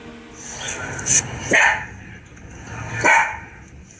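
Small Miniature Fox Terrier barking: a softer bark a little over a second in, then two loud, short barks about a second and a half apart.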